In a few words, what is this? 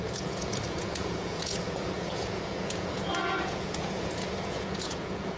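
room tone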